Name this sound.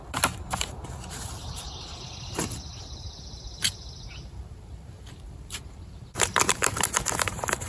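plastic pot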